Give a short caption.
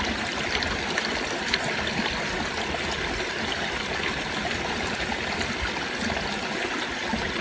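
Small mountain stream running steadily: an even, continuous rush of flowing water.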